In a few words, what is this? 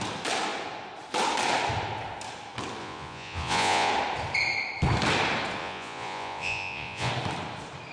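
squash ball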